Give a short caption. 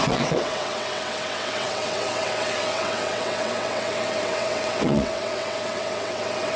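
Bagged canister vacuum cleaner running with a steady high whine as its bare metal wand sucks up scraps of denim fabric from a ceramic plate.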